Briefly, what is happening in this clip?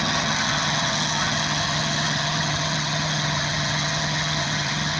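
VST Shakti MT 270 compact tractor's diesel engine running steadily as it pulls a ridger through the soil, slowly fading as the tractor moves away.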